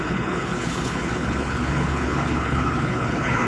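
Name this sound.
vehicle horn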